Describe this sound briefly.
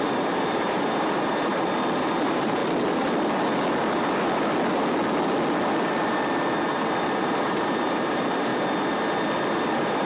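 Oryx military helicopter in steady cruise, heard from its open cabin door: a loud, even rush of rotor, turbine and air noise, with several steady high whine tones from its twin turboshaft engines over it.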